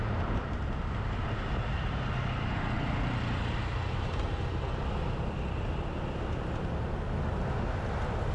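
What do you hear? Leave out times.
Steady road and traffic noise from a moving vehicle in city traffic: a continuous low rumble of engines and tyres.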